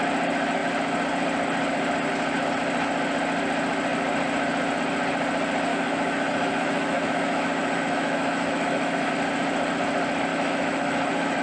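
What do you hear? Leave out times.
U43102 belt-driven piston air compressor, powered by a 3 kW electric motor, running steadily under load as it pumps up its receiver tank, the pressure climbing to about 5 bar.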